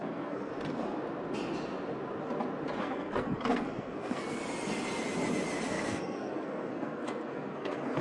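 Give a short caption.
Car assembly-line factory noise.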